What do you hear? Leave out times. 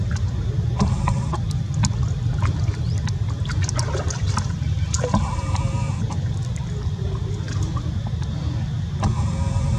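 Water splashing and sloshing as macaques wade and swim in a shallow pond, over a steady low rumble.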